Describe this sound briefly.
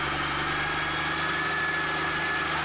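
Case IH Magnum 310 tractor's six-cylinder diesel engine running steadily, heard close to its vertical exhaust stack, with a thin whine that wavers slightly in pitch.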